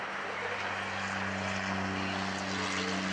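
A steady, low engine drone that comes in about half a second in and grows a little louder, holding one pitch.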